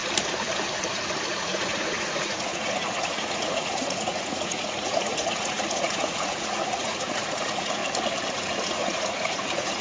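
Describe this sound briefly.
Small rocky stream running over stones: a faint, steady trickle and rush of water, with a few light clicks here and there.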